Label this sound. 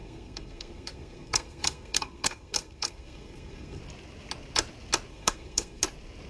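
tapping tool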